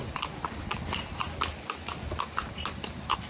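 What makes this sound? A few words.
horse hooves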